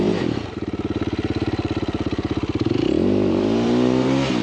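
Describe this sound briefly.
Enduro dirt bike engine revving up and down repeatedly as the rider works the throttle over a rough, muddy woodland trail.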